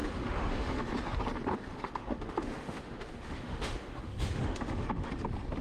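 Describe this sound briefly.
Full-suspension mountain bike descending a rough dirt trail: a continuous noise of tyres rolling over dirt, rocks and leaf litter, broken by frequent knocks and clatters from the bike as the suspension takes the bumps.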